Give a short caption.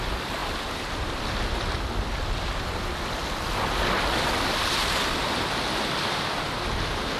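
Wind buffeting the microphone over the rushing wash of a choppy sea, with a heavy low rumble; the rush of water swells louder a few times.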